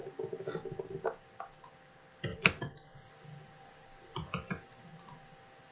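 Computer mouse clicking a few times at irregular moments, the loudest click a little under two and a half seconds in, over a faint steady electrical hum.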